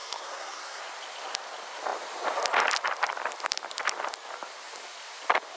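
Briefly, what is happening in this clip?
Thunderstorm rain and gusting wind, a noisy rush that swells and eases in waves, louder a few times, with scattered sharp clicks. No rumble of thunder.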